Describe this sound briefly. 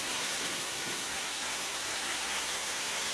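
Steady loud rushing of a big fan blowing across a fuel fire in a car's engine bay.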